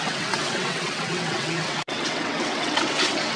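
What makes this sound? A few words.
ambient noise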